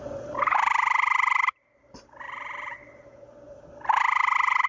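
Gray treefrog calling: two loud trills, each about a second long and made of a rapid run of pulses, with a fainter trill between them.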